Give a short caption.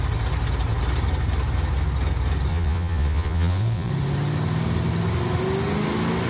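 Stock car V8 engine on a rolling road.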